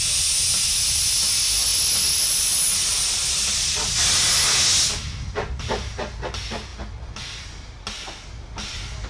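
Narrow-gauge steam tank locomotive blowing loud hissing steam from its cylinder drain cocks, which cuts off suddenly just past halfway; then its exhaust beats follow in a quick even rhythm of about four a second as it moves off.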